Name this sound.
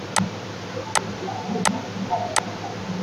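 computer mouse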